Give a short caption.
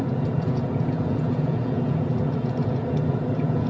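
Light plastic clicks and rustles from handling a rapid COVID antigen test kit (the small extraction tube, swab and packaging).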